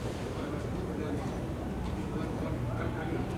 South Satellite, SeaTac Airport - SeaTac #1
Seattle-Tacoma International Airport, downstairs at the entrance to the South Satellite shuttle subway. I never liked the way the Muzak keeps seeping in.
King County, Washington, United States of America, 19 December 1998